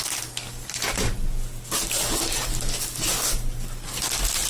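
Clear plastic accessory bags crinkling in the hands in short irregular bursts, with a single knock about a second in.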